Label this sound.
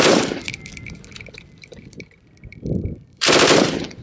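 machine gun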